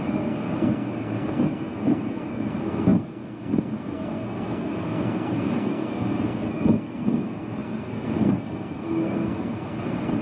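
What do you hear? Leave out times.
Cabin noise of a car travelling at highway speed: a steady rumble of tyres and engine, with frequent short knocks and rattles.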